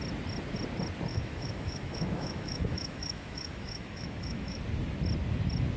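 A cricket chirping steadily, about four short high chirps a second, pausing briefly about four and a half seconds in, over a low rumble.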